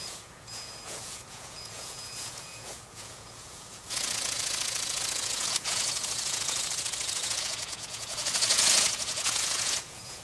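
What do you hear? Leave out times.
Bionic Bird flapping-wing drone beating its wings in flight, a rapid high buzzing clatter.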